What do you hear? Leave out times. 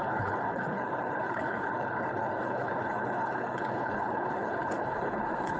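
Steady, muffled underwater noise picked up by a camera below the surface, with a low hum and a few faint knocks.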